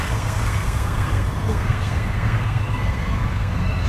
berlin wall of sound-ex-deathstrip, freiheit gartenkolonie. j.dickens 020909